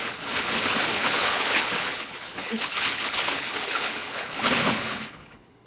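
Crumpled brown kraft packing paper crinkling and rustling as it is pulled out of a cardboard shipping box, dying away near the end.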